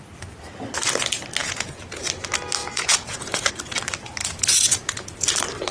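Pokémon TCG Scarlet & Violet 151 booster pack's foil wrapper crinkling and tearing as it is opened by hand, starting about a second in as faint, quick crackles.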